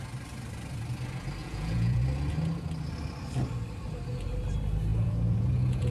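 Car engine accelerating from a standstill, heard from inside the cabin. The revs climb about one and a half seconds in, drop back, then climb again from about four seconds in as it moves up through the gears.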